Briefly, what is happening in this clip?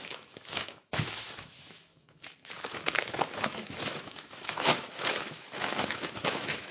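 Newspaper being read and its pages turned: a continuous run of crisp paper rustling and crinkling that swells with each page turn and eases between them.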